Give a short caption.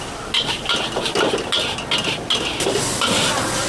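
Metal spatula clanking and scraping against a wok as yellow mee goreng noodles are stir-fried over high heat, with a steady sizzle underneath.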